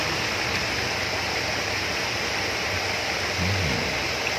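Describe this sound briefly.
Spring water flowing with a steady rushing sound.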